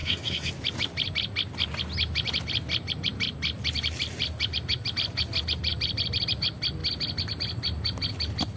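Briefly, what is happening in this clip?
Recorded bird call played from a small MP3 player as a lure for bird-liming.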